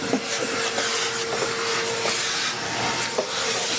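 A jigsaw cutting through a boat's fiberglass cabin liner while a vacuum hose sucks up the dust at the cut. A steady whine runs until about three seconds in, with scattered knocks throughout.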